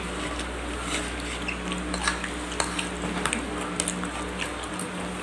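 Knife and fork clicking and scraping on a plate while cutting a fried beef meatball: scattered sharp clicks over a steady low hum.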